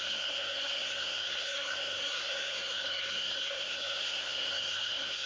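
Pressure washer lance spraying water onto a lorry cab: a loud, steady hiss that cuts off sharply near the end.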